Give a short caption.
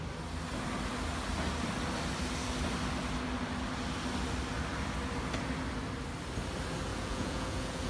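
Engines of heavy vehicles and work machinery running steadily over a haze of road-traffic noise, the engine drone shifting in pitch a few times.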